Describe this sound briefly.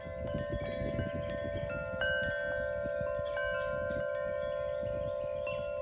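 Wind chimes ringing: metal tones struck at uneven intervals that overlap and sustain, over a low rumble.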